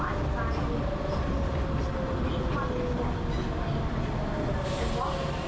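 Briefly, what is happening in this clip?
Hakone Tozan Railway electric train running, a steady rumble from inside the carriage with a drawn-out tone that sinks slowly in pitch.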